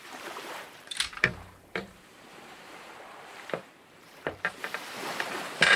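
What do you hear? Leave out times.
Water sloshing and splashing in uneven surges, with scattered sharp clicks and knocks.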